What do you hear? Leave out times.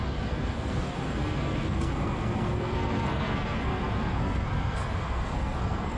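Steady low rumble of road traffic and vehicle engines.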